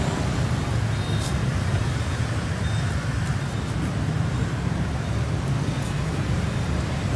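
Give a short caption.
Steady rumble of passing road traffic on a busy city street.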